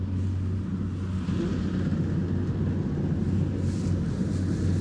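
Diesel engine of a rice combine harvester running steadily with a low hum, a little louder from about one and a half seconds in.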